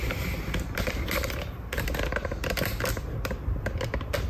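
Irregular light clicks and taps: a hard 3D-printed plastic bracket knocking against an aluminum extrusion as it is fitted into place.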